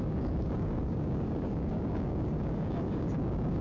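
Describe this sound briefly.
Steady, loud cabin roar of an Airbus A320-family jet airliner in the climb after take-off: engine noise and rushing airflow heard from a window seat inside the cabin.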